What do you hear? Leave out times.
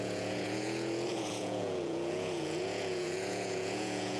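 Lifted mud truck on tractor tires revving its engine hard through a water-filled mud pit, the engine pitch climbing and dropping over and over, with a hiss of water and mud thrown up by the spinning tires.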